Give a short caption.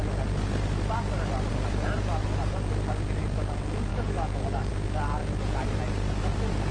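A man talking at an even pace over a loud, steady low hum and a faint high-pitched whine.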